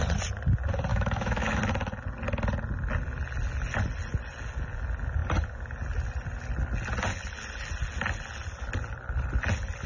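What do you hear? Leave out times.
Small electric desk fan running, its spinning blades buzzing and batting against a cat's face and fur, with scattered sharp knocks.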